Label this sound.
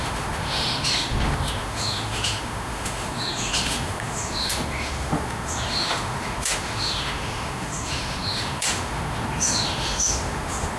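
bird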